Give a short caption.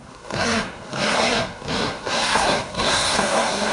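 GaffGun cable-taping tool pushed across a wood floor over a cable, its rollers running and gaffer tape pulling off the roll, in five noisy strokes.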